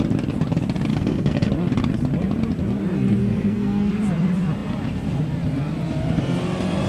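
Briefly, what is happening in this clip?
Rally cars on a gravel stage accelerating hard, engine pitch climbing and dropping back with each upshift, over a hiss of tyre and gravel noise.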